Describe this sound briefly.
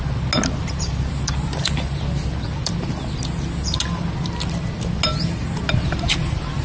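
Metal spoons clinking against a ceramic soup bowl: a few sharp, separate clinks scattered through, over a low steady background rumble.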